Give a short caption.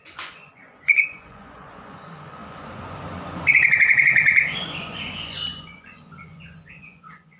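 Yellow-vented bulbul (trucukan) singing.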